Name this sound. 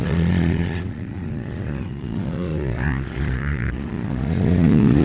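dirt bike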